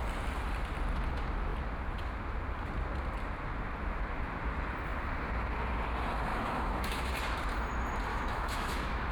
South Station Road, Shanghai - on the road
Bells, Bells are the voice prompts from riding a bicycle to make recycling, Traffic Sound, Binaural recording, Zoom H6+ Soundman OKM II
Shanghai, China